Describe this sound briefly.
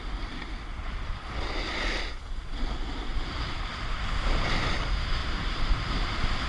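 Wind buffeting a body-mounted action camera's microphone as a snowboard slides down a groomed run.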